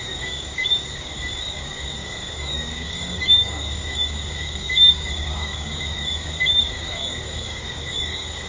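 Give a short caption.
Night chorus of Jamaican treefrogs.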